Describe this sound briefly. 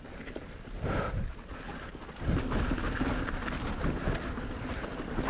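Rushing noise and rattling knocks of a bike being ridden down a rough enduro trail, the loudness rising and falling with many sharp knocks.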